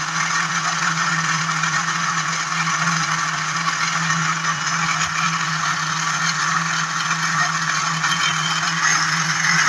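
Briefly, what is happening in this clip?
Bedini SHK pulse motor/generator running: its magnet rotor spins at a constant speed, giving a steady low hum under an even higher-pitched whir.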